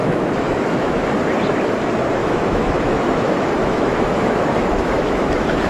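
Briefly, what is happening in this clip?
Steady rush of a river riffle: shallow, fast water running over stones around a wading angler.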